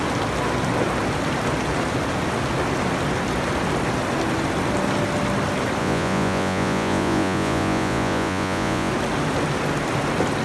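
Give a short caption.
Steady rain pouring down on garden foliage and a puddled yard, an even hiss of many drops.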